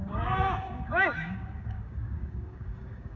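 Men's voices exclaiming: a drawn-out "oh" and then a short shout with a rising-falling pitch, the loudest sound, about a second in. After that comes quieter open-air background with a few faint knocks.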